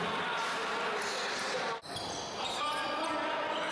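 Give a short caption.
Basketball game in a sports hall: a ball bouncing on the wooden floor and shoes squeaking, under players and spectators shouting and calling, all echoing in the large hall.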